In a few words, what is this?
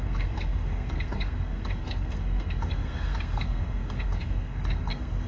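truck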